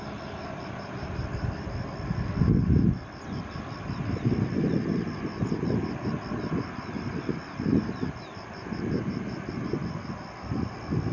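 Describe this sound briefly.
Jet engines of a Boeing 737-800 (CFM56-7B turbofans) running at low power as the airliner rolls along the runway after landing. Repeated gusts of wind buffet the microphone and are the loudest peaks.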